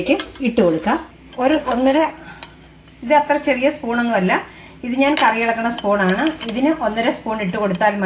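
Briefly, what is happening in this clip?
A metal spatula scrapes and clinks against a steel kadai over and over as dry-fried chopped ginger is stirred. A woman's voice talks over it through most of the stretch.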